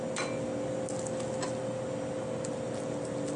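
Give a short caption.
A metal spoon scooping soft baked oatmeal out of a metal baking pan into a glass bowl, with a few light clicks and scrapes.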